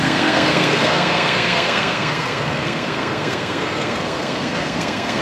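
Loud, steady street traffic noise, with a passing motor vehicle's engine and tyres.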